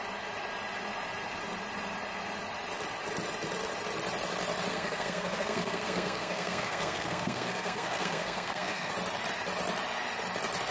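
Electric hand mixer starting up and running steadily, its beaters whipping a thick whipped-topping mixture with caramel powder in a bowl.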